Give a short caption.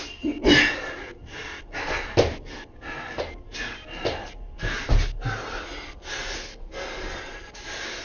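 A man gasping and breathing hard while doing Navy SEAL burpees, with a few heavy thuds as he drops or lands on the floor.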